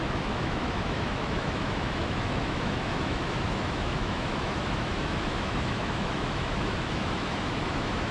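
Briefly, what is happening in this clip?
Waterfall pouring onto boulders into a pool: a steady, unbroken rush of falling water.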